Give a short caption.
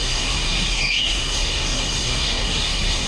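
Outdoor ambience: a steady high hiss of insects and distant birds.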